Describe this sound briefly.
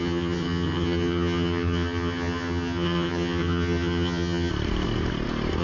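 Dirt bike engine running steadily as the bike is ridden along a dirt trail.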